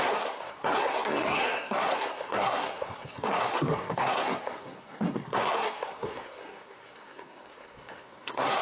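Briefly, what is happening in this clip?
Strings of gunshots fired in quick succession.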